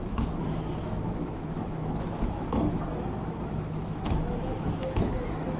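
Side cutters snipping through the copper wire of a ceiling fan's stator winding as the burnt running coil is cut away: about five sharp snips at irregular intervals, the loudest near the middle.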